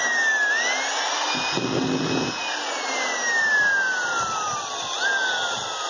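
Makita 330 W hammer drill (Japanese-market, 100 V) running free with no load. Its motor whine rises sharply each time the trigger is squeezed and sinks slowly as it is eased off, several times over. A short lower rumble comes in about one and a half seconds in.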